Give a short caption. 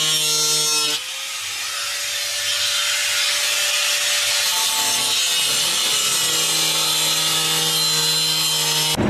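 Electric angle grinder with a cut-off wheel cutting into the steel of a pickup truck's door, a steady whine with the hiss of the disc on metal.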